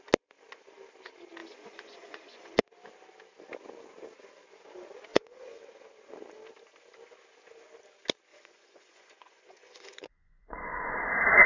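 Air rifle fired four times, single sharp cracks about two and a half to three seconds apart. Near the end, a much louder noise swells and fades over about two seconds.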